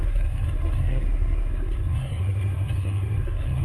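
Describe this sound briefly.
Engine of an airsoft combat vehicle idling steadily, picked up close by a camera mounted on the vehicle while it sits still.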